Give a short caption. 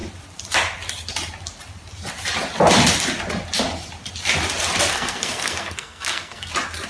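Bandog puppies scrambling on newspaper in a wooden box: the paper rustles and crinkles under their paws, with scattered small taps.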